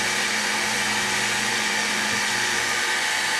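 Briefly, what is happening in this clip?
Metal lathe taking a turning pass on a steel shaft with a carbide insert, heard sped up fourfold: a steady, high machine whine with cutting hiss.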